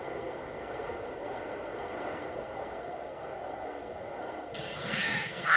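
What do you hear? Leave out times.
A steady low outdoor rumble.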